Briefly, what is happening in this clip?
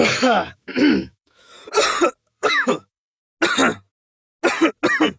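Human coughing.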